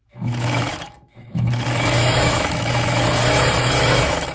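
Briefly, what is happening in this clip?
Old Bonis Never Stop A-model fur sewing machine, belt-driven, run empty with the foot pedal in short starts.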